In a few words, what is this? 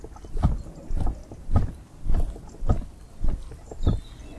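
footsteps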